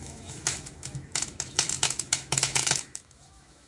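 Wood fire crackling in a clay tandoor as it is poked with a stick: a quick, irregular run of sharp cracks that stops about three seconds in.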